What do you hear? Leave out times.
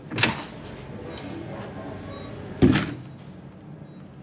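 A few soft footsteps.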